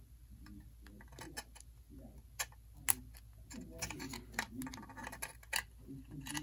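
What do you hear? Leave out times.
Small screwdriver prying and scraping at the stubborn brush plate of a Tyco Power Torque model-train motor, held by plastic clips.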